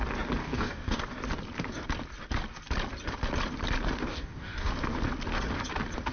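Santa Cruz Megatower full-suspension mountain bike ridden down a rough dirt trail: tyres rumbling over the ground, with frequent sharp knocks and rattles from the bike.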